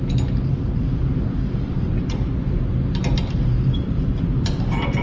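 Adjustable hand reamer being turned by hand with a wrench in a king pin bushing of a 1949 Ford F1 spindle: scattered light metal clicks and ticks as the tool is worked round and the reamer cuts its way up through the bushing. A steady low hum runs underneath.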